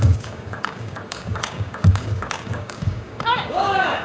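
Table tennis ball clicking sharply off bats and table in a rally, about three to four clicks a second, with soft thuds of footwork underneath. Near the end a voice calls out.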